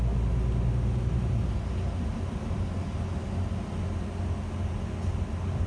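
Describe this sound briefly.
Cabin rumble of a 2020 New Flyer Xcelsior XN40 bus driving, from its Cummins L9N natural-gas engine and Allison transmission.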